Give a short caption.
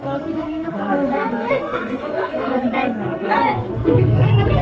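Several people chattering at once, with no single voice standing out.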